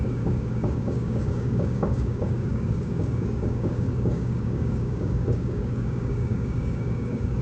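Dry-erase marker strokes on a whiteboard: short, irregular scratchy strokes as a chemical formula is written, over a steady low room hum.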